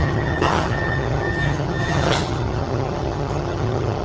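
Rome Metro Line C train running through a tunnel, heard from inside the car: a steady rumble with a thin high tone switching on and off about every half second, and two brief rushing swells, about one and two seconds in.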